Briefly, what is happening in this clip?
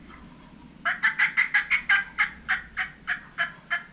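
Turkey calling: a single note.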